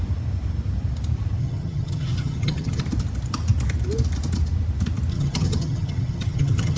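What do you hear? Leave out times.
Typing on a computer keyboard: irregular key clicks throughout, over a steady low hum.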